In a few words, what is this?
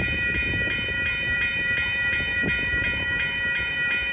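crossing bell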